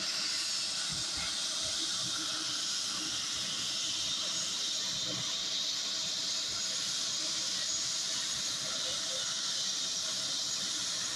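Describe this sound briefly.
Helicopter engine and rotor running on the ground: a steady, loud, hissing rush with no break.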